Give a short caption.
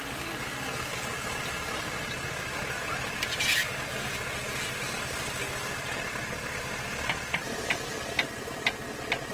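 Potato chips deep-frying in a steel pot of oil over a steady low hum, a wire skimmer stirring them.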